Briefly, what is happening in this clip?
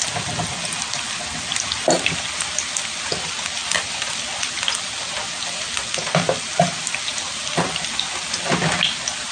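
Salmon croquettes sizzling steadily as they fry in oil in a cast-iron skillet, with scattered sharp pops and clicks, some of them from a metal spoon scraping and tapping in a steel mixing bowl.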